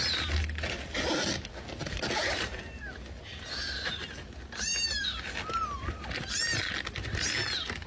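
A white kitten mewing, about five short high mews that rise and fall in pitch in the second half, after a few short noisy scuffles.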